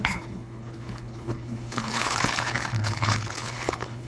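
Plastic zip-top bag full of costume jewelry being handled: crinkling plastic with many small metal clinks, thickest from about halfway through to near the end, after a single clink just after the start.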